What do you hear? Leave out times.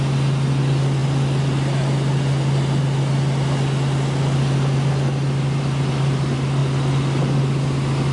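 Helicopter in flight heard from inside the cabin: a loud, steady drone of rotor and engine with a strong low hum.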